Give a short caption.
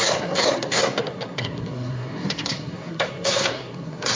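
A socket ratchet clicking in quick runs with short pauses as it undoes the 10 mm nuts holding the air filter elbow on a small Honda engine.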